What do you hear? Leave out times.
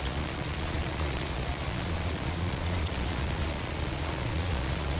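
Steady rain falling on the leaves of a forest canopy: an even hiss with a low rumble underneath and a few faint drop ticks.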